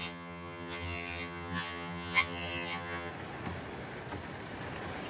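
Rainbow lorikeet giving four short, shrill, high-pitched screeching calls, spaced a second or more apart.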